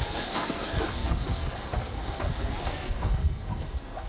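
Steam locomotive moving slowly along the track: steam hissing over a low rumble, with the wheels clacking over rail joints. The hiss fades about three seconds in.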